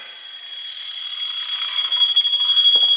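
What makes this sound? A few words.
angle grinder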